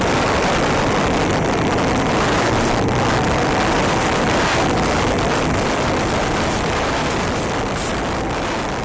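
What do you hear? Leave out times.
Go-kart driving on the track: a steady rush of motor and wind noise on the microphone.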